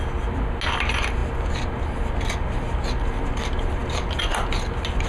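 Hand reamer turned in the cut end of a steel EMT conduit to knock off the burrs: light metallic scraping with a few sharp clicks, the clearest about half a second in and near the end.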